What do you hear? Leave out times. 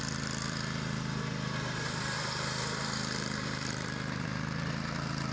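2013 Bob-Cat Predator Pro 61 zero-turn mower's engine running steadily as the mower drives and turns, with the tyres crunching over gravel.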